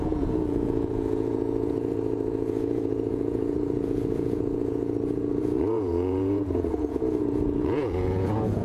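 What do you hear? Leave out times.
Yamaha XJ6's 600 cc inline-four engine revving hard during a wheelie.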